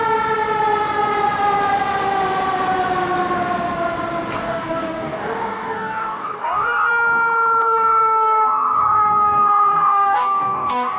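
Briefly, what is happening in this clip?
Fire engine's mechanical siren.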